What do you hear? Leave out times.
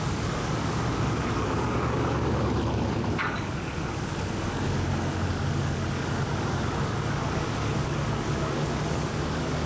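Street traffic: car and motorbike engines passing, their note rising and falling over a steady hum of traffic.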